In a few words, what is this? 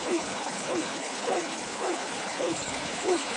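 dog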